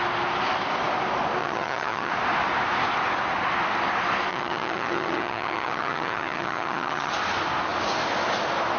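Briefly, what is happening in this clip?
Steady road traffic on a busy trunk road: a continuous roar of tyres and engines from lorries, vans and cars driving past.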